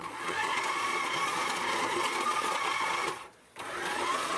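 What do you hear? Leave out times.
Battery-powered motor of a toy monster truck wrestling ring whirring as the red fight button is held, with plastic monster trucks rattling and jostling on the ring.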